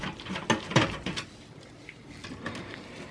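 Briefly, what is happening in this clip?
Phillips screwdriver backing out motherboard screws from a steel computer chassis.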